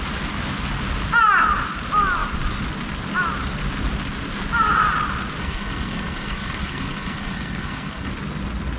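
A crow cawing four times in short calls between about one and a half and five and a half seconds in, over a steady low hum of distant city traffic.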